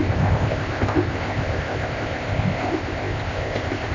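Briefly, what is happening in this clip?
Shallow creek water running and rippling over a riffle, with a low uneven rumble underneath.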